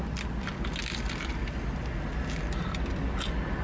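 Biting into and chewing crisp toasted sourdough avocado toast close to the microphone: a scattering of short crunches.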